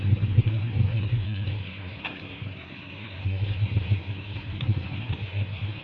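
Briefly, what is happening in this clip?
Pieces of tempeh frying in shallow oil in a wok, a steady sizzle, while a metal spatula scrapes and taps the pan as the nearly done pieces are turned and lifted.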